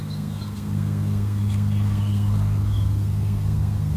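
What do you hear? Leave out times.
A steady low engine hum, like a motor idling nearby, swelling and easing slightly, with a few faint bird chirps over it.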